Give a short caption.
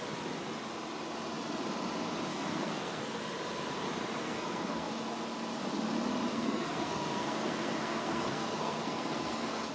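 Dyson cordless stick vacuum running steadily, with a thin high whine over the rush of air as its laser-lit floor head is worked across a wooden floor.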